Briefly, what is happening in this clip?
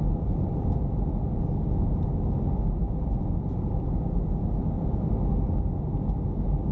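Jet airliner cabin noise at a window seat in flight.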